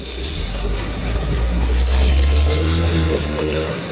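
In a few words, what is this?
rumble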